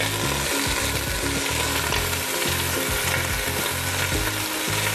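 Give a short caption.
Clams sizzling in hot oil in a stainless steel pot: a steady frying hiss.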